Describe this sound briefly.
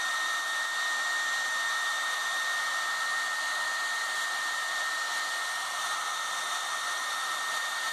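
Handheld hair dryer running on high: a steady high whine over the rush of air.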